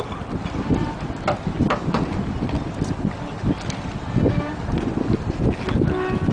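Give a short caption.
Wind buffeting the microphone in gusts, a steady low rumble with irregular knocks, and a few short faint pitched sounds in the background.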